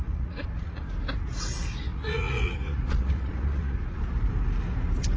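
Steady low rumble of a car driving, heard from inside the cabin.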